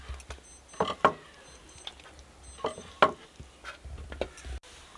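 Kitchen knife cutting beef kidney on a wooden chopping board: irregular sharp knocks of the blade striking the board, two pairs of them louder than the rest.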